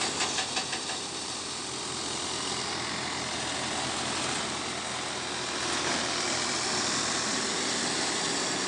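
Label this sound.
thresher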